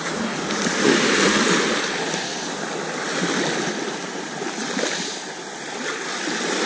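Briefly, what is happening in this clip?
Small waves breaking and washing up a pebble beach.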